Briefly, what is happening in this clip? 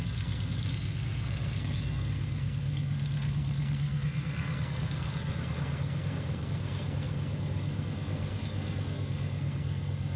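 Fairchild C-123 Provider's two radial piston engines running at low power while the aircraft taxis, a steady low propeller drone.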